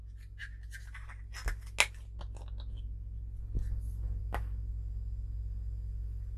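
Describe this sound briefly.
A few sharp clicks and knocks as a glass bowl and a toothpaste tube are handled.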